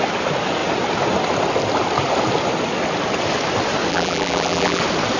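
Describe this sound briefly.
Shallow river running fast over rock ledges and small rapids: a steady rush of churning white water.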